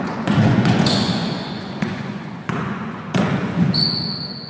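Basketball being dribbled on a gym floor, the bounces echoing, at an uneven beat of roughly one every half-second to second. There are two high squeaks, the second about three and a half seconds in and held for over a second.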